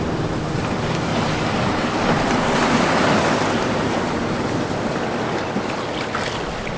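Water rushing past a sailboat under way, with wind buffeting the microphone; the wash swells about two and a half seconds in.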